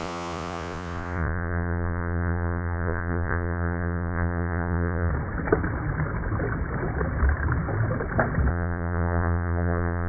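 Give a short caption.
Mountain stream running over rocks.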